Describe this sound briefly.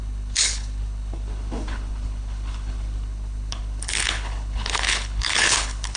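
Cellophane shrink wrap on a CD jewel case being torn and crinkled off.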